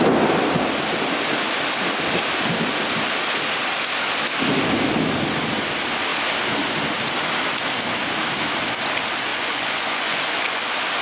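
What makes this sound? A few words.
thunderstorm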